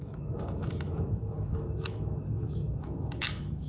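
Phillips screwdriver turning out the screw that holds the air box to the carburettor: a few light metal clicks and scrapes, the loudest about three and a half seconds in, over a steady low hum.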